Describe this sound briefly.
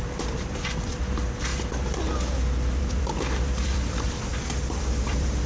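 Tennis rally on a clay court: sharp pops of the ball hitting the strings and bouncing, coming at irregular intervals, starting with a serve. A steady low rumble runs underneath.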